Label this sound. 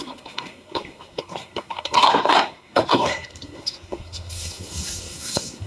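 plastic panel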